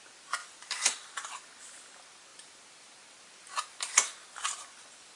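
Glossy football trading cards being flipped through by hand: a few faint, short snaps and slides of card against card, in two brief bunches.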